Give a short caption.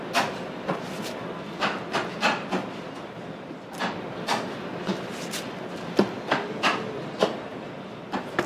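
Bakery work sounds: irregular sharp clicks, taps and knocks of hand tools and dough being handled on a wooden workbench and metal trays, over a steady low hum of kitchen equipment.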